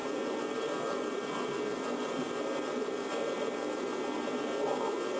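A steady mechanical hum with a faint whine over it, even throughout with no strokes or breaks.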